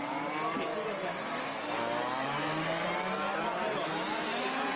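Several radio-controlled model racing cars' small engines running at once. Their pitches rise and fall as the cars accelerate and brake around the circuit, overlapping one another.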